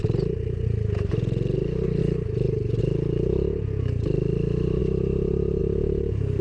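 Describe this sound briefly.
Single-cylinder four-stroke engine of a Coolster 70cc pit bike.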